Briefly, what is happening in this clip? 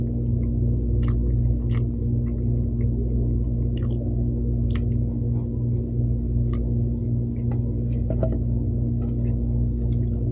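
Close-up chewing of soft food (beans, mashed potatoes and roast in gravy).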